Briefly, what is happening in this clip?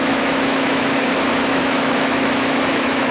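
Cummins VTA-28 turbocharged V12 diesel engine of a 600 kW standby generator set running steadily.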